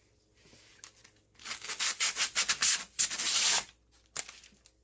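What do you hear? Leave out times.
Protective plastic film being peeled off a PC case's clear side panel.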